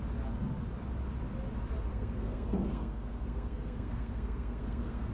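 Steady low rumble of background noise, with a short knock about two seconds in.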